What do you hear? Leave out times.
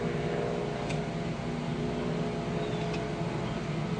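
A steady machine hum with several held tones and a few faint scattered clicks.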